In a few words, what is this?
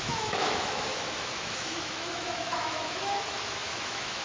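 crowd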